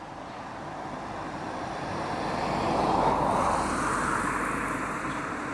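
A rushing noise that swells to its loudest about two and a half seconds in and then fades, like a vehicle passing by.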